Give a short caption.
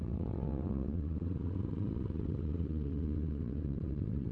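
Sport motorcycle being ridden, heard from a camera on the bike: a steady rush of wind on the microphone with the engine running underneath.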